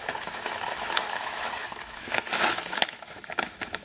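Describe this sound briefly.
Granola being poured from a stand-up pouch into a glass jar: dry clusters rattling as they slide out, with the pouch crinkling in the hand.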